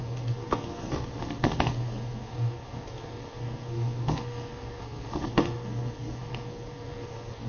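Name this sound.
computer keyboard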